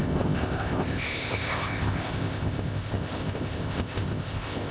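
Loud wind buffeting the microphone by the sea, with a low steady hum from about a half to three seconds in.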